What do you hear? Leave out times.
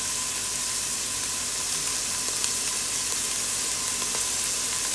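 Sliced onions sizzling steadily as they fry in a little coconut oil in a stainless steel pot.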